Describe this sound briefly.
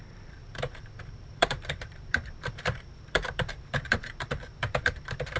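Typing on a computer keyboard: a few scattered keystrokes.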